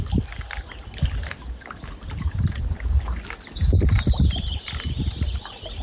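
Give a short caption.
A pike rod being cast out with a sardine dead-bait.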